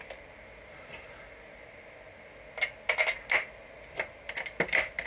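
Small screws being set into the holes of an Xbox One's metal shield plate: a run of light, sharp clicks and taps starting about halfway through, the loudest just after the middle, after a near-silent start.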